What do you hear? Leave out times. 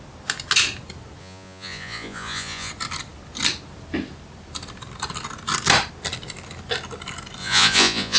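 Small magnetic balls (neodymium magnet spheres) snapping together with sharp, separate clicks as they are set in place.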